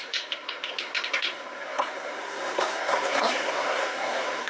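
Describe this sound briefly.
Sharp, irregular clicks and taps of a kitten playing with a toy mouse on a wand over a wooden floor: claws skittering and the toy knocking against the floor.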